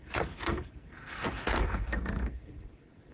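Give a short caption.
Wooden shed doors being opened and handled: a string of knocks, thuds and scrapes.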